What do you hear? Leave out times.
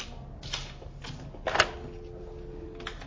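Desk telephone.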